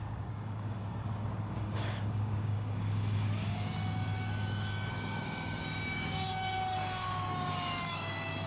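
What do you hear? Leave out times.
Electric RC airplane in flight: the whine of its brushless outrunner motor and small propeller over a steady low hum.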